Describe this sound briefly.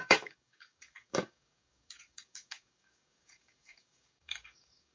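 Irregular clicks, knocks and clatter of hard parts handled on a table: a mini electric grill's pan and lid being taken off and set down, and its lid knob and screw being fitted.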